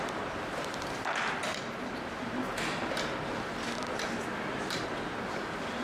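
Steady room noise of a busy hall, with scattered light clicks and knocks; one louder knock comes a little under one and a half seconds in.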